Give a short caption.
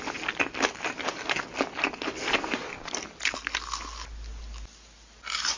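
Close-up crunching and chewing of a cheese-filled fried stick with a crunchy red crumb coating: sharp, dense crunches from each bite and chew.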